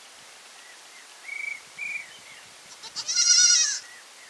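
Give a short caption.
Goat kid bleating.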